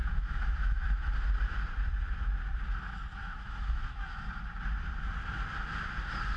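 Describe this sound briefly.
Wind buffeting the microphone of a skier's camera during a downhill run, a steady low rumble, with the continuous hiss and scrape of skis sliding over packed snow, swelling and easing as the run goes on.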